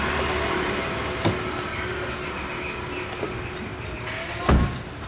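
A sedan's rear passenger door being shut: a light click about one and a half seconds in, then one solid thump as the door closes near the end, over a low steady background hum.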